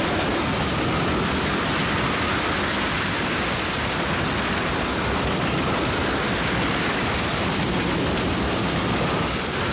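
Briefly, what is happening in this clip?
Freight train of tank cars rolling past close by at speed: a steady, loud noise of steel wheels running on the rails.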